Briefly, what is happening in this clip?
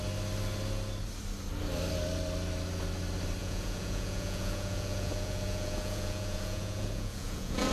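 Semi truck's diesel engine pulling through the gears of an 18-speed manual transmission, heard from inside the cab. The engine holds a steady note under load in each gear and drops away briefly at each of about six shifts, with a couple of sharp clicks.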